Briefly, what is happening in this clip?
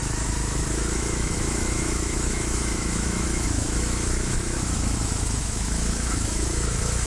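Trials motorcycle engine running under load at low, changing revs while riding a rough, rocky trail.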